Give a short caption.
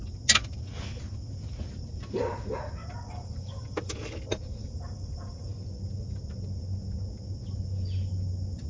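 Outdoor ambience.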